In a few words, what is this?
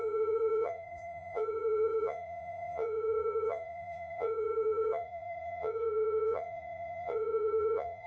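level crossing alarm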